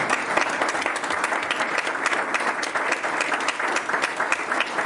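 Banquet audience applauding: many hands clapping in a dense, even patter.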